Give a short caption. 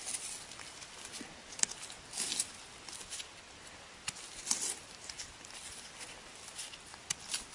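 Gloved hands picking chanterelle mushrooms from moss: faint rustling of moss and needles with scattered small snaps and clicks as stems are pulled and handled.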